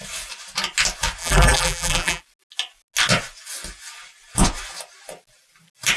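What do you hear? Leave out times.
Jacket buttons clicking as they are handled.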